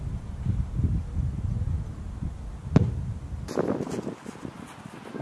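Wind buffeting an outdoor camera microphone as a low rumble, with one sharp knock a little past two and a half seconds in; the rumble cuts off suddenly about three and a half seconds in, leaving faint open-air ambience.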